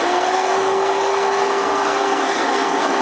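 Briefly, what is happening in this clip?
Countertop blender pureeing cooked beans with added water.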